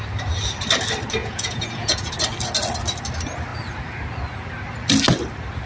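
A single arrow arrives downrange, about five seconds in: a brief rush and then one sharp thwack of impact. Before it, faint scattered light ticks over a quiet outdoor background.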